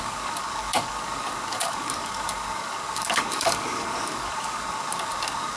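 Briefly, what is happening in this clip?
Silver Reed SK 280 double-bed knitting machine knitting 1x1 rib.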